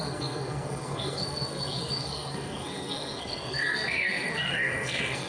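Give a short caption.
Outdoor woodland ambience: birds calling.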